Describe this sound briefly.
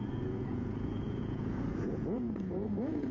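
Motorcycle engine running at low speed.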